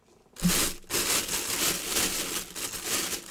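Thin clear plastic bag crinkling loudly as the football helmet sealed inside it is handled, starting just under half a second in and going on in uneven rustles.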